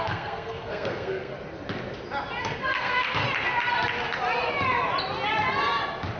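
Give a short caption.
A basketball bouncing on a hardwood gym floor during live play, with a few sharper knocks, against people's voices throughout. It sounds hall-like, as in a large gymnasium.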